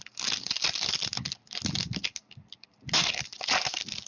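Plastic crinkling and crackling as trading cards and their packaging are handled, in several bursts of a second or more.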